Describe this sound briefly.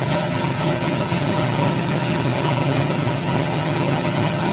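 Steady low machine hum with a few faint steady higher tones over a light hiss, unchanging throughout.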